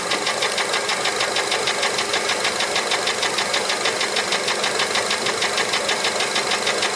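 2004 Honda Element's 2.4-litre i-VTEC four-cylinder engine idling with a rapid, even ticking knock. The owner traces the knock to piston slap in cylinder number 1, after a valve adjustment failed to cure it.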